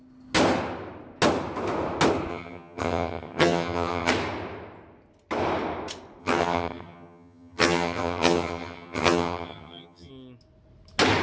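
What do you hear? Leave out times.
Glock 19 9 mm pistol firing steel-cased ammunition on an indoor range.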